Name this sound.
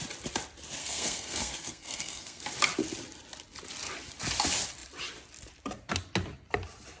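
plastic packaging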